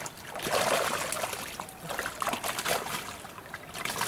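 Hooked rohu thrashing at the surface close to the bank as it is reeled in and brought ashore: irregular splashing and sloshing, loudest about a second in.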